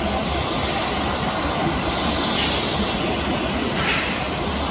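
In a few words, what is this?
jet engine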